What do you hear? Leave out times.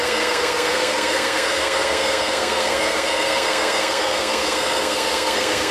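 Steady whine of an RC scale hydraulic excavator's electric pump and motors.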